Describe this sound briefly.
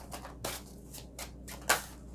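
Tarot cards being handled: cards slid off the deck, fanned and laid down on the table, giving a run of sharp card snaps and taps.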